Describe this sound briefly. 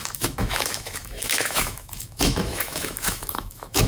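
Hands kneading, poking and stretching glossy slime mixed with foam beads: irregular sticky clicks.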